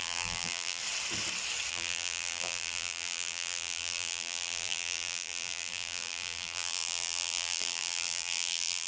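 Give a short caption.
Marinated chicken pieces sizzling in hot oil with onions and garlic, stirred in the pan with a spatula.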